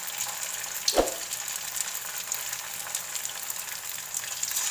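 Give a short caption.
Tofu fritters deep-frying in hot oil in a wok, a steady sizzle.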